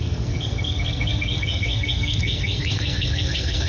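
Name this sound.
bird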